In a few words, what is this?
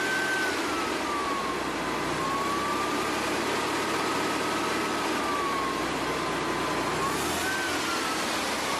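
car engine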